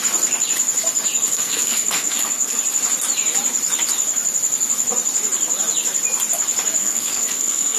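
A steady, high-pitched insect trill, pulsing quickly without a break, with faint scattered ticks and short chirps over it.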